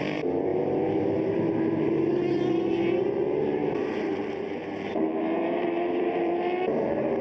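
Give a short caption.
Superbike racing motorcycle engines revving up and down through the gears as the bikes pass, across several cut-together shots.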